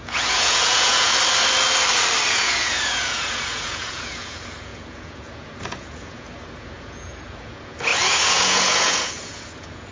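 Corded jigsaw cutting an outlet opening in a thin plywood panel: one long cut of about five seconds with the motor pitch sliding down as it slows, then a second short cut of about a second and a half near the end.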